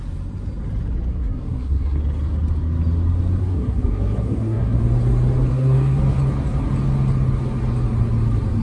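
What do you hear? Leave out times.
Car engine and road rumble heard from inside the cabin.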